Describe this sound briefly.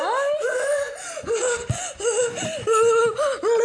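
Children laughing: a run of short, high-pitched bursts of voice that bend up and down in pitch.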